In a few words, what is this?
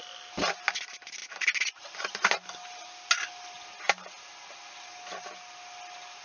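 drill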